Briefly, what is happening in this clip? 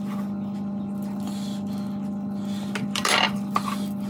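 Metal potato masher knocking against a stainless steel saucepan while boiled potatoes are mashed: an irregular series of sharp clanks.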